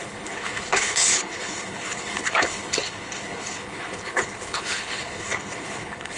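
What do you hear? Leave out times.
Pages of a textbook being flipped.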